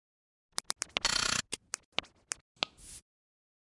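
A quick, irregular run of about eight sharp mechanical-sounding clicks, with a short rushing noise about a second in and a shorter one near three seconds.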